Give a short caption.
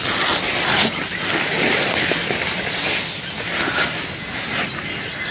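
Forest ambience.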